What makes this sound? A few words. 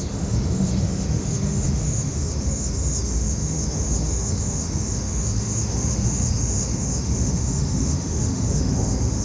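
insects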